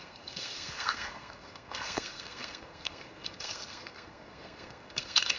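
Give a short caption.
Fingers rubbing and pressing a crumbly biscuit-crumb, flour and melted-butter pie crust mixture in a metal pie pan: a gritty crunching rustle with a few sharp clicks.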